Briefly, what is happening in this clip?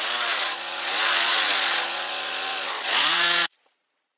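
Two-stroke chainsaw cutting slots into an upright log, its engine pitch dropping again and again as the chain bites into the wood and rising as it frees.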